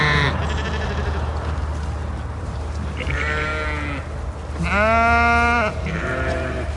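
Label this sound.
sheep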